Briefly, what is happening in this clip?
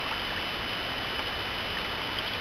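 Steady outdoor ambience on a fishing boat on the lake.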